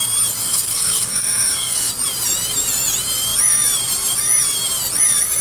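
High-speed dental handpiece (dentist's drill) whining at a high pitch as it cuts on the teeth. The pitch dips and recovers again and again as the bur is pressed against the tooth and eased off.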